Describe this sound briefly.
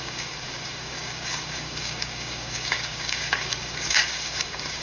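Origami paper being handled and folded: faint crinkling with a few short, sharp paper clicks.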